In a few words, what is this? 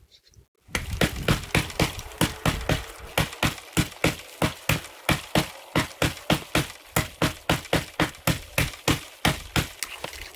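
footsteps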